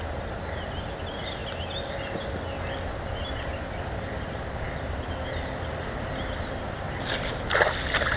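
A hooked fish splashing and thrashing at the water's surface, for about a second and a half near the end, over a steady low rumble.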